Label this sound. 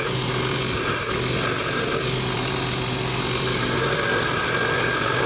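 belt sander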